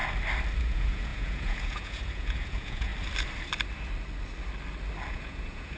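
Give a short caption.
Wind buffeting the microphone of a camera carried aloft under a parasail: a steady low rumble with a few brief louder rushes.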